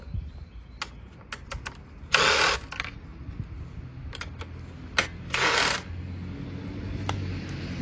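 Three short bursts of a power tool, about three seconds apart, running out the 10 mm bolts that hold the Honda engine's top shroud, with small metal clicks and knocks between them. A low hum builds in the second half.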